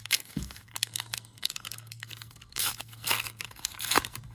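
A Flesh and Blood booster pack's foil wrapper being torn open and crinkled by hand. It makes a run of sharp crackles, with louder rustles about three seconds in and again near the end.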